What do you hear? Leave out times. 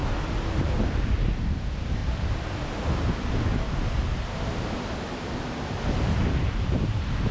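Gusty wind blowing over the microphone: a steady rushing noise with heavy low rumbling buffets that swell and ease.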